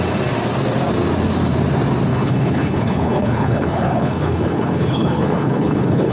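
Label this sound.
ambient noise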